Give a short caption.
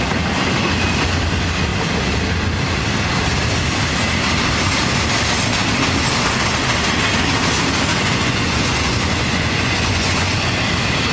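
Florida East Coast freight train's intermodal cars rolling past close by: a steady loud rolling noise of steel wheels on rail, with a few sharp clanks early on.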